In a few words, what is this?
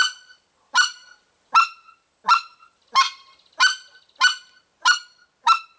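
goose call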